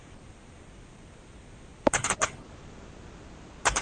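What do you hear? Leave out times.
Computer mouse clicking in four short groups of quick clicks, separated by quiet stretches.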